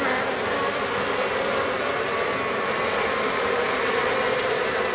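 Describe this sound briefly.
Honeybees buzzing in a steady, wavering hum around open hives.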